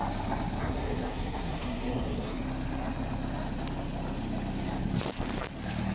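Perkins 4.108 four-cylinder diesel of an Ocqueteau Alienor 680 motorboat running at a steady speed. Two sharp knocks come close together near the end.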